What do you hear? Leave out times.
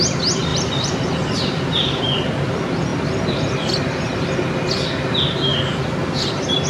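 Birds calling.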